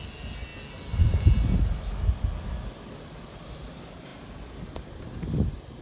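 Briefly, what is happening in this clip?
A few low thumps and rumbles from steps and handling on an asphalt-shingle roof.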